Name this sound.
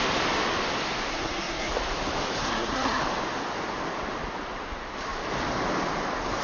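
ocean waves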